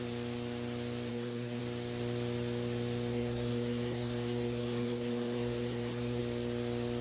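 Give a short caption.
Steady electrical mains hum with faint hiss on the broadcast audio, and no other sound.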